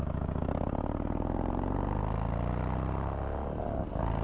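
Harley-Davidson Dyna Street Bob's Twin Cam V-twin pulling under acceleration on the road, its pitch climbing steadily, with a short break in the sound near the end before it runs on.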